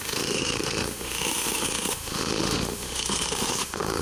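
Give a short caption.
Domestic cat purring steadily.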